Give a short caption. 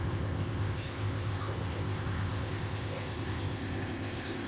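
Komatsu PC200 amphibious excavator's diesel engine running steadily under working load as the arm digs and lifts mud, its drone shifting slightly in pitch a few times.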